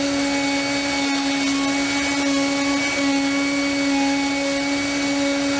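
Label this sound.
CNC router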